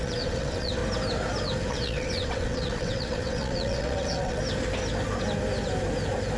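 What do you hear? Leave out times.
Chicks peeping.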